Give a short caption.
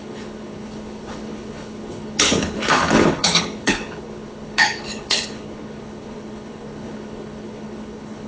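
A metal serving spoon clinking and scraping against a bowl and a wok as food is served.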